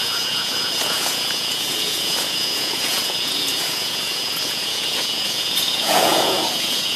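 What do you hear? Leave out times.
Steady, high-pitched chorus of forest insects.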